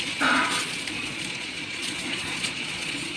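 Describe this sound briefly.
Cashew-paste patties sizzling on a hot, oiled tawa as each is laid down and pressed flat.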